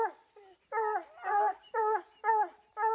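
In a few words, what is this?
hound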